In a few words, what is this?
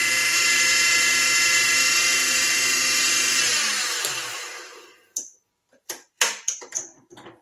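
wood lathe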